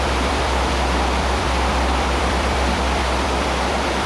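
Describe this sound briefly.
Waterfall pouring, a loud, steady rush of falling water.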